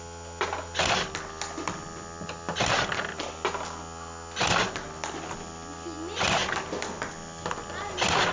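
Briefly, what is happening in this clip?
Table-tennis practice against a ball robot: sharp clicks of plastic table-tennis balls off the bat and bouncing on the table.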